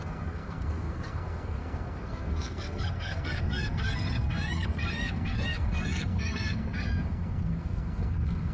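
A bird calling a quick series of about a dozen loud notes, each rising and falling in pitch, that runs for about four and a half seconds starting a few seconds in, over a steady low rumble.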